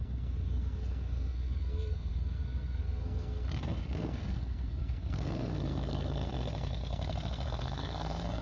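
Motorcycle engines running in a group, a steady low rumble throughout, with two short horn toots right at the start. About three seconds in, and again for about three seconds from five seconds in, motorcycles rev close by and ride off, their engine pitch rising and falling, before dropping back to idle rumble.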